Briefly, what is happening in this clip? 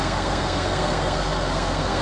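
A tractor's diesel engine running steadily, with no change in speed.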